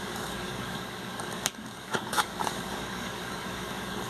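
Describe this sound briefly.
Paper booklet being handled, its glossy fold-out page shifting and pages turning.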